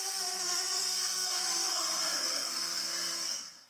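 A small electric motor whirring steadily, then slowing with a falling pitch and stopping about three and a half seconds in.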